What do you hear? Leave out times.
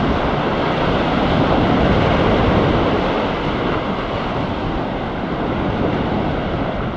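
Sea waves breaking on a beach.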